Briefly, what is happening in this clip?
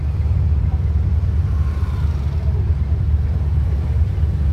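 Jeepney's diesel engine idling at a stop, a steady low rumble heard from inside the open passenger cabin.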